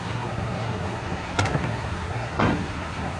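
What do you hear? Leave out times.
Narrowboat diesel engine running steadily at low revs as the boats are towed, with three sharp knocks.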